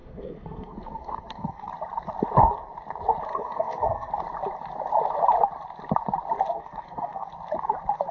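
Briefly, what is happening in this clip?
Underwater sound picked up by a camera in its waterproof housing.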